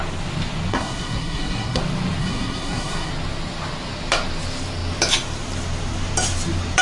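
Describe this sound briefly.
Spatula scraping and knocking against a nonstick pan and a stainless steel bowl as thick, crumbly ladoo mixture is scraped out, in scattered separate strokes.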